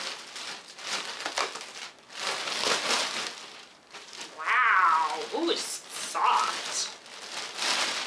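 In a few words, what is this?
plastic bag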